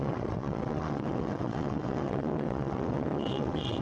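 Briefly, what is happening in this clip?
Honda motorcycle's engine running steadily while riding, with road and wind noise.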